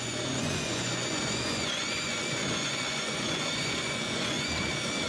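DeWalt cordless drill driving a hole saw into wood: a steady motor whine over the rasp of the saw teeth cutting, the pitch sagging briefly about two seconds in as the saw bites.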